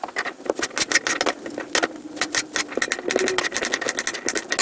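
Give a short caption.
Knife chopping lettuce on a wooden cutting board.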